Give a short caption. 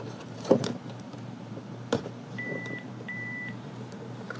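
Two sharp plastic clicks as the power supply plug is worked out of the back of a cordless phone base.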